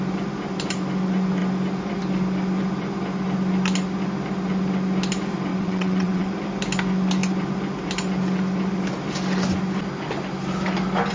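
Computer mouse clicking: single sharp clicks at irregular intervals, several closer together in the second half, over a steady low hum.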